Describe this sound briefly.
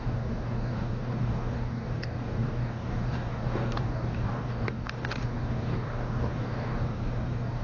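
Scissors snipping through a ribbed sock: a few faint, scattered snips.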